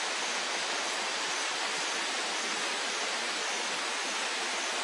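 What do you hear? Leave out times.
Steady rush of falling water from a waterfall, an even hiss with no breaks.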